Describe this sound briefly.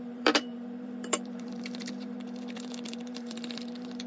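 Metal fork clinking and scraping against a small glass bowl while stirring icing sugar and water into a lemon glaze, with sharp taps scattered throughout.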